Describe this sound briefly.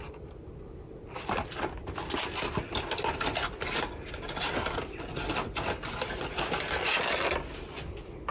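Cardboard box and wrapping of a new Stihl saw chain being opened and handled.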